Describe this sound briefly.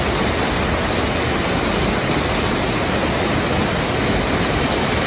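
Water rushing steadily out of a drainage pumping station, an even, unbroken gushing.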